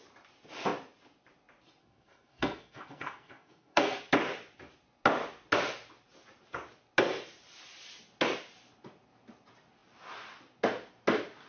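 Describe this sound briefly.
Drop-and-lock laminate planks being laid and knocked down into their locking joints: a long run of irregular, sharp wooden knocks and clacks, some in quick clusters.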